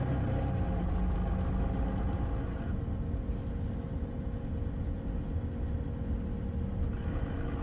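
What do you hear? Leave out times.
Mercedes-Benz Citaro FL bus on the move, its OM906hLA six-cylinder diesel and ZF Ecomat automatic gearbox heard from inside the passenger saloon.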